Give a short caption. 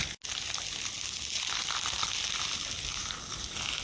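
Silicone spatula cutting into the crisp breadcrumb-and-Parmesan crust of an oven-baked pasta and scooping it from a glass dish.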